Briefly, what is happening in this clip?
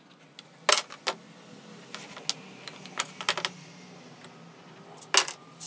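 A small metal square being set down and shifted on an MDF board while lines are pencilled along it: a handful of sharp clicks and taps.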